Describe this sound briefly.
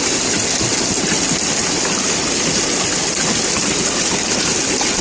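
Water from a small stream running steadily over stones: an even rushing hiss, with a few faint clicks.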